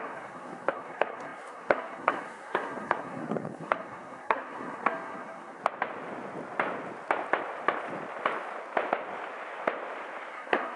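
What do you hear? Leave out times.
Fireworks going off: a rapid, irregular series of sharp bangs and cracks over a continuous crackle.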